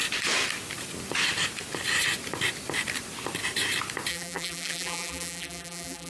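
A pen writing on graph paper: short, irregular scratchy strokes as figures are written, dying away about four and a half seconds in.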